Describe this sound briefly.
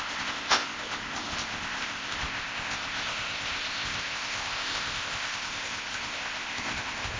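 Model trains running on the layout track: a steady whirring hiss of small motors and wheels rolling on rails, with light clicks as wheels cross rail joints.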